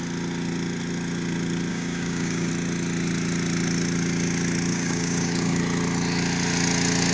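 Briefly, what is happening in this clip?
Riding rice transplanter's small engine running at a steady speed, growing gradually louder as the machine comes closer.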